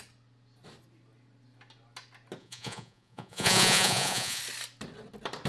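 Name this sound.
impact driver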